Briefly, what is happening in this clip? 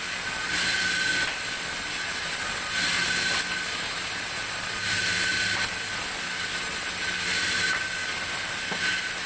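Sawmill vertical band saw running with a steady whine while it cuts a large log.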